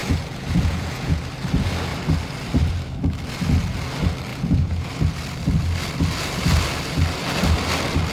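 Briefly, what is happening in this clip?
Storm wind and rain.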